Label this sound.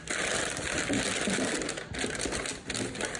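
packing paper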